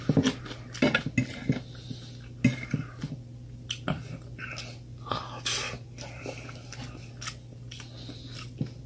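Metal fork clinking and scraping on a plate of stir fry and rice, a handful of sharp clicks spread through, with close-up chewing between them.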